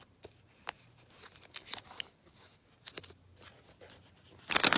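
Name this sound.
packaging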